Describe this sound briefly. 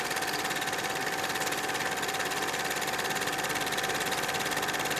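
8 mm film projector running steadily: an even mechanical whir with a constant tone over hiss.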